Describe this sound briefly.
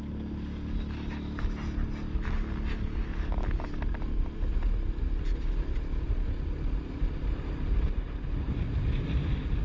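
Small fishing boat's outboard motor running at a steady pace under way, with wind buffeting the microphone and water rushing past the hull.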